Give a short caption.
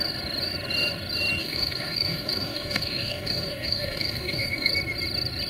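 Insects chirring in a continuous, faint, high-pitched trill, with a few short higher calls mixed in.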